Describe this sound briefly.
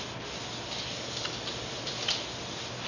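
Paper napkin rubbed and wiped across a desktop: a continuous scratchy rubbing made of many small, irregular strokes.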